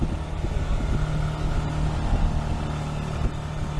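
Fishing boat's engine running steadily with a low hum.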